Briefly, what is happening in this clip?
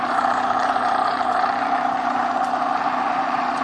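A Vialle electric LPG pump, freshly rebuilt with new bearings and shaft, running submerged in a bucket of liquid with a steady hum and whine.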